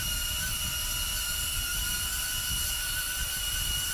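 Steady high propeller whine of a small HoverAir X1 camera drone hovering overhead, under heavy wind buffeting on the microphone.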